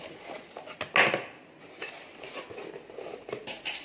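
A cardboard box being picked up and handled, with one sharp knock about a second in, then light rustling and small taps.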